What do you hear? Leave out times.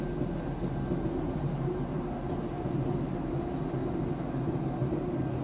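Steady cabin noise of a jet airliner in cruise flight: an even drone of engines and rushing air with a faint steady hum in it.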